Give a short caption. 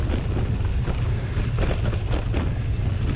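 Giant Trance 3 full-suspension mountain bike rolling along a dirt singletrack: a steady low rumble from the tyres and ride.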